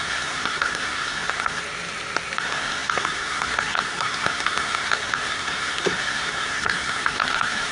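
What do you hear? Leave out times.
Rain falling.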